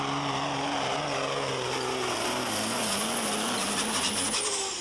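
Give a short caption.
Diesel semi truck engine running flat out under load, pulling a weight-transfer sled.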